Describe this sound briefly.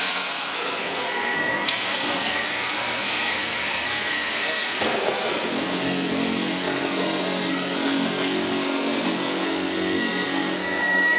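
Grinding-ball production line machinery running.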